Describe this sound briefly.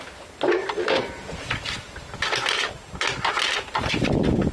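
Two-stroke scooter with a Yasuni C21 Sport Pro expansion exhaust being started from cold after standing two weeks.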